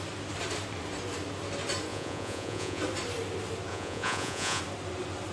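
Hands kneading soft flour dough in a bowl, over a steady low hum, with a few short knocks about four and four and a half seconds in and again near the end.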